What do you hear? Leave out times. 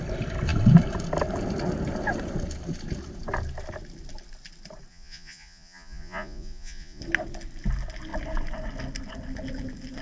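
Water heard underwater on a dive: a loud rush of water and bubbles as the diver goes under.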